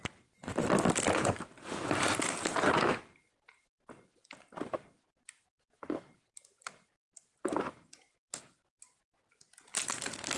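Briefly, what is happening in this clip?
Plastic shrink-wrap being torn and crumpled off a cardboard box, in three long stretches of tearing and crinkling with a few light clicks in between.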